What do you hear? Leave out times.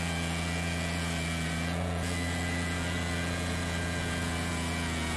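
Kubota BX sub-compact tractor's three-cylinder diesel engine running steadily at high revs while its loader bucket pushes snow.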